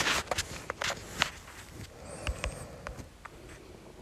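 Scattered soft clicks and taps of fingers on a phone's touchscreen as a search is opened and typed into, denser in the first two seconds.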